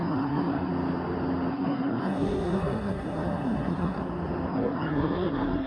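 Metro train starting to pull out of the platform, with a steady electrical hum of several tones over a broad, even rumble.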